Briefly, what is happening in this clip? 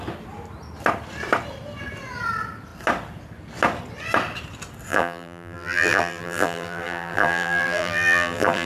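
Cleaver chopping on a thick round wooden chopping block, cutting slices of root.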